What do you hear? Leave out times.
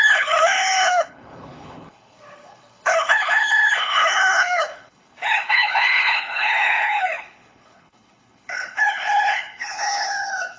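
Rooster crowing, cock-a-doodle-doo after cock-a-doodle-doo.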